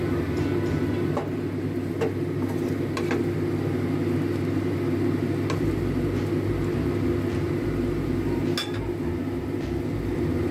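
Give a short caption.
Pork ribs simmering in broth in a wok over a steady low hum.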